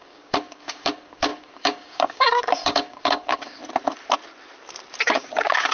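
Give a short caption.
Hands working on an old geared hand drill: clinks and knocks of metal parts and tools against the bench.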